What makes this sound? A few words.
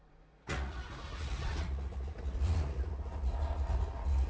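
car engine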